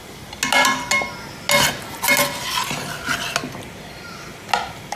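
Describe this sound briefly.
A metal serving spoon clanking and scraping against a metal pot and a china plate as pieces of braised chicken in sauce are lifted out and laid on the plate. There are about eight sharp clanks, some ringing briefly, with quiet between them.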